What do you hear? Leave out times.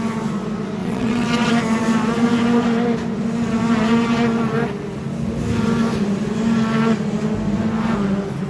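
Several Brisca F2 stock cars racing round the oval, their engines revving and easing in a continuous rising and falling drone as the pack laps past.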